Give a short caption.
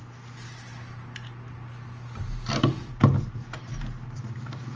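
Screwdriver tightening the screw of an outlet cover plate: scattered light clicks and scrapes of the tool against the plate, over a low steady hum.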